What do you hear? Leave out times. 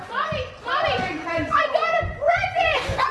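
Several children's excited, high-pitched voices shrieking and talking over each other, with no clear words.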